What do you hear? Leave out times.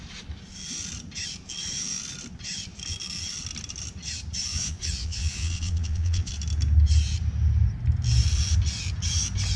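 Hand grease gun being pumped, forcing grease through its hose into the opened auger gearbox of a John Deere 6600 combine to pack the bevel gears.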